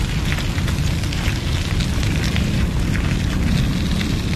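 Loose gravel crunching and crackling under a child's bicycle tyres and walking feet, with a steady low rumble underneath.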